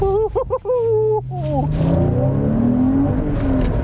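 Porsche Cayman S 3.4-litre flat-six engine accelerating, its pitch rising steadily as the revs climb, heard from inside the cabin.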